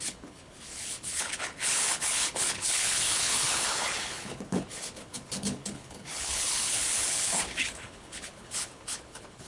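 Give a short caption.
Thermal wall liner paper being rubbed and pressed flat by hand, a dry rubbing and rustling noise.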